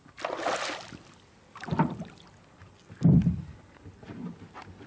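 Hooked Papuan black bass splashing and thrashing at the water's surface beside the boat, in several separate bursts of splashing, the loudest and deepest about three seconds in.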